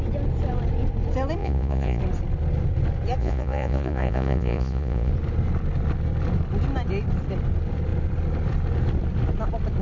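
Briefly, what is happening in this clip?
Lada Niva engine droning steadily, heard from inside the cabin as the car bounces over a rough, muddy dirt road, with clicks and knocks from the body.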